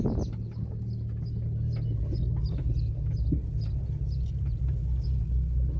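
Car driving slowly on a dirt road, heard from inside the cabin: a steady low rumble of tyres and engine with scattered light ticks, cutting off suddenly about five and a half seconds in.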